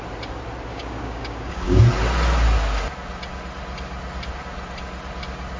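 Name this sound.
RC car motor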